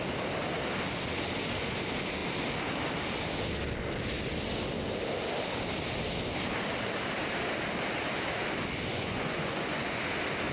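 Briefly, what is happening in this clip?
Wind rushing over the camera's microphone as the skydiver flies under an open parachute: a steady, loud rush that swells and eases slightly.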